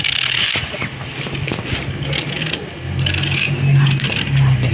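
Small kitchen knife paring the skin off a raw turnip: short, crisp scraping and slicing strokes, the strongest cluster in the first second and more toward the end.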